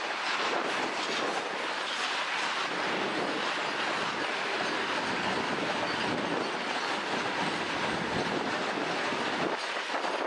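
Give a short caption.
A long loaded coal freight train passes behind two electric locomotives.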